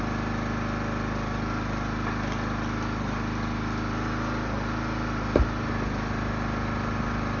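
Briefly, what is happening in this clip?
Huskee 35-ton log splitter's small gas engine running steadily at a constant speed.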